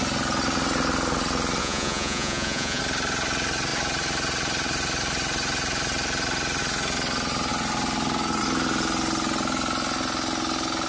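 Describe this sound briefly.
Yanmar 7 hp single-cylinder diesel engine running steadily with a rapid clatter, driving a concrete bagger mixer.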